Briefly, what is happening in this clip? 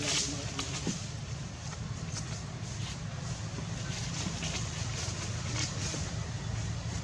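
Steady low hum with indistinct background voices, and short scratchy rustles.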